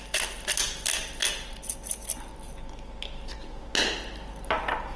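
Hand-twisted pepper grinder grinding peppercorns: a quick run of short rasping clicks, about three a second, fading out after a second and a half, then two single sharper clicks near the end.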